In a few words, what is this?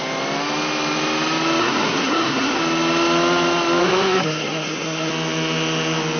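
wood chipper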